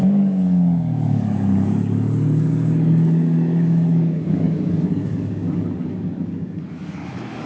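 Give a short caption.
Lamborghini Diablo VT's V12 with a modified, really loud exhaust.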